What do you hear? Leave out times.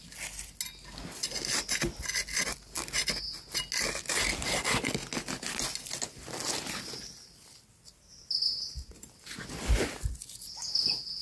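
Hands scraping and rustling through dry soil and leaf litter in several bouts, digging out and pulling up termite mushrooms.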